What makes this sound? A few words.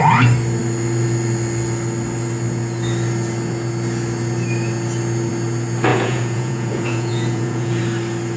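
bench lathe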